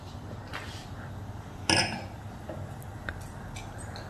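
Sparkling rosé being poured from a bottle into a glass, faint, with one short knock about two seconds in and a small tick a little after three seconds.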